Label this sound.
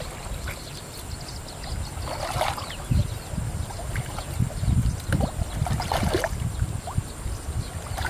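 wading water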